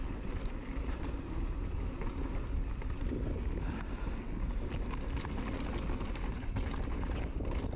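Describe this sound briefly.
On-One Scandal hardtail mountain bike riding down a dirt and loose-stone trail: a steady rumble and crunch of the tyres on the ground, with frequent sharp clicks and rattles from the bike.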